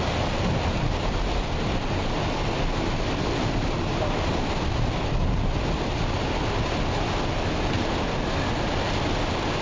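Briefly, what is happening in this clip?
Hurricane wind and driving rain in a loud, steady rush, with the wind buffeting the microphone.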